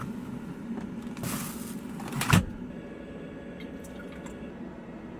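A click as a portable fridge lid is handled, a short rustle, then a sharp knock about two and a half seconds in, the loudest sound. After it, almond creamer is poured from a bottle into a steel tumbler in a steady, soft trickle.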